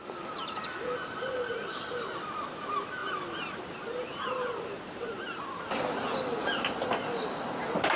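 Birds calling and chirping, a mix of short high chirps and lower repeated calls. Near the end come a couple of small clicks and then one loud sharp click from the handle and latch of a glass patio door being opened.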